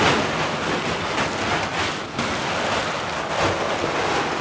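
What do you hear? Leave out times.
Plastic tarp crinkling and rustling as it is handled, shaken out and lifted over a shelter's roof poles, in irregular swells of crackly noise.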